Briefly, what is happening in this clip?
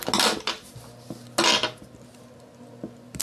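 Handling noise from a pack of 18650 lithium-ion cells and soldering tools on a tabletop: irregular sharp clicks, knocks and clatter, in clusters, over a faint steady hum.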